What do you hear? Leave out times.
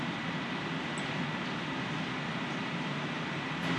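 Steady low background hum and hiss of a classroom, with a faint steady high tone and a few faint clicks.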